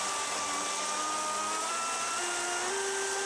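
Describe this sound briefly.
Electric motor driving a jet-drive unit for an electric surfboard, running at about half throttle under water load: a steady whine over the rush of churning water from the jet outlet.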